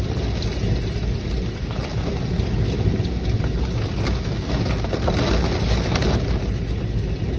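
Steady rain pattering on window glass, with scattered drop taps over a low rumble of wind.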